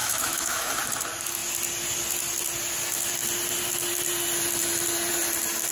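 Model 583 series sleeper train running on layout track: a light, irregular clatter of small wheels over the rail joints, with a faint steady motor hum that stops just before the end.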